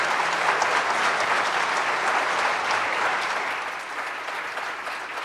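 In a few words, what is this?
applause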